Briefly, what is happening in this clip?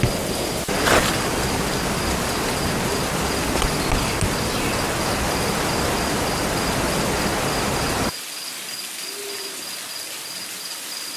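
Steady, pulsing high trill of forest insects.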